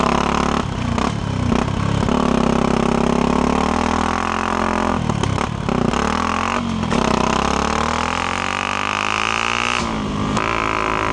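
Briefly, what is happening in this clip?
Yamaha WR125's single-cylinder four-stroke engine under constantly changing throttle while riding a trail, revving up and easing off again and again.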